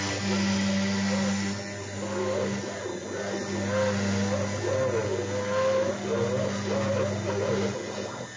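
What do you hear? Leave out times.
Sphinx CNC router carving MDF: the spindle holds a steady high whine while the stepper motors whine in rising and falling pitches as the axes change speed, over a low hum that cuts in and out.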